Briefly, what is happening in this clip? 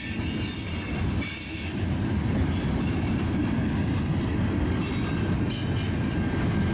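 Freight train tank cars rolling past: a steady rumble of steel wheels on the rails, with a high-pitched wheel squeal running over it.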